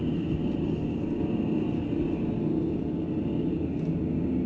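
Electroacoustic sound-art performance: a loud, dense, steady low rumbling drone with a thinner high band above it.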